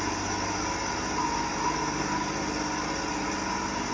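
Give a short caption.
CNC lathe's live-tool end mill spinning and cutting into a threaded steel tube: a steady machine whine made of several held tones.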